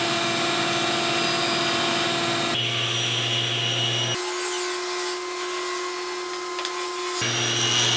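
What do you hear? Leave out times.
Woodworking machines running in a series of short edited clips: a table saw cutting frame stock and a benchtop thickness planer taking a board.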